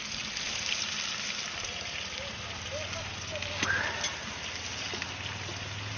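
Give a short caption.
Marinated chicken pieces sizzling in a hot, steaming clay pot: a steady hiss with scattered crackles and pops.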